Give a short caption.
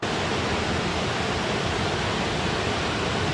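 Rocky mountain stream rushing over stones and small cascades, a steady rush of water that jumps abruptly in loudness a few times.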